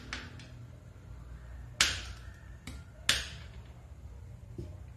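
Knife chopping whole almonds on a cutting board: a few sharp cracks as the blade cuts through a nut and strikes the board, spaced irregularly, the two loudest about two and three seconds in.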